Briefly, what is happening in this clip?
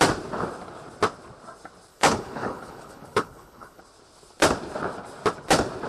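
A 20-shot, 25 mm firework cake firing shot after shot.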